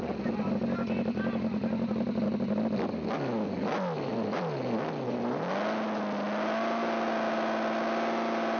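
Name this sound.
motorcycle engine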